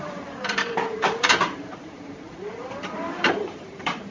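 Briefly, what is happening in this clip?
Sharp metal knocks and clatters as a homemade ride-on miniature locomotive is set onto its steel rails.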